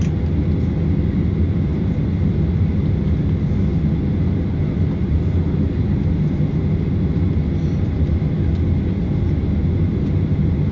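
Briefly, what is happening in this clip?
Steady airliner cabin noise heard from inside the cabin while on the ground: a low rumble with faint, steady high whining tones.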